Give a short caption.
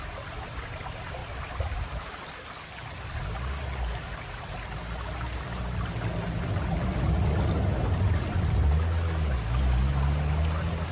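Shallow creek trickling over rocks.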